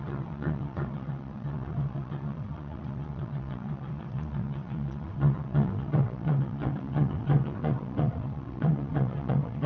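Metal palette knife spreading and mixing thick, wet acrylic paint, making short sticky clicks and scrapes that come more often and louder from about halfway through, over a steady low hum.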